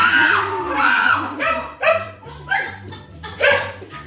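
A woman lets out a loud, long scream, then a small dog barks in a string of short, high yaps, about eight of them in the last three seconds.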